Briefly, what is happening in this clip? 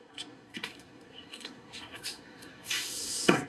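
A woman suffering from chili burn after eating very spicy prawns: a short vocal outburst.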